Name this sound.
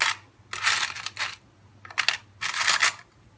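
hand tools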